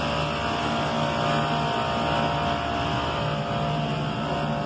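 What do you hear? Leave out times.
Two newly replaced refrigeration compressors in an air-handling unit running together with a steady hum made of several even tones. Both compressors are running normally.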